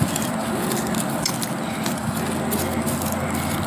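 Wind rumbling on the microphone, with one sharp click about one and a half seconds in.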